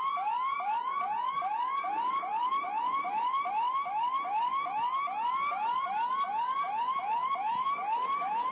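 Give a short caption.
Emergency-vehicle siren in fast yelp mode.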